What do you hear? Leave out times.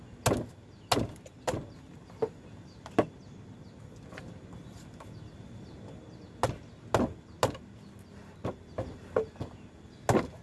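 Machete blade chopping and slicing into the husk of a young coconut: many sharp, irregular strokes, some single and some in quick clusters.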